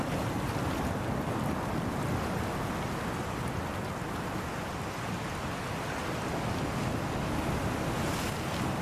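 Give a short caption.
Sea waves breaking and washing over a rocky shore.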